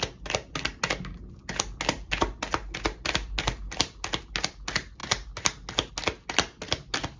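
A deck of tarot cards being shuffled by hand, the cards slapping together in a steady run of sharp clicks, about four or five a second.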